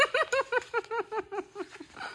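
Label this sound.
laughter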